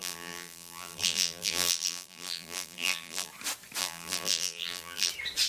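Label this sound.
parrot wings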